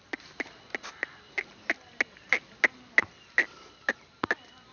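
Brisk footsteps on hard dry ground, sharp regular clicks about three a second, spacing out near the end.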